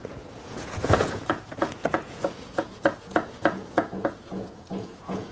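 A quick, even run of light kitchen taps, about four a second, starting about half a second in and stopping shortly before the end.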